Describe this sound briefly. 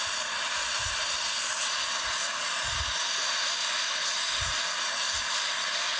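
Brazing torch flame hissing steadily on a cast-iron steam chest casting as the crack is filled with braze.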